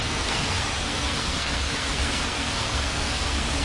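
Steady rain, heard as an even hiss with a low rumble beneath it.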